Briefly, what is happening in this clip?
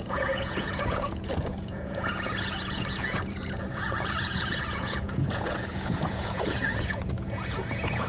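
Spinning reel being cranked to retrieve line, its gears whirring and clicking, over a steady low hum.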